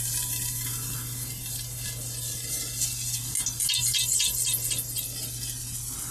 bubbles stereo 02
a sound created from bubbles of sparkling wine
dźwięk stworzony z bąbelków musującego wina
sound, experiment, effect, wine-glass, design, sparkling, soundscape, ambience, wine, bubbles, sound-design, sci-fi, atmospheric, atmosphere, experimental, ambient